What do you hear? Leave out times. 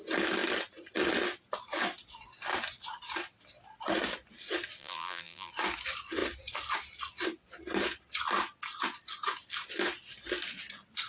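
Crushed carbonated ice being bitten and chewed: a steady run of crisp crunches, mouthful after mouthful.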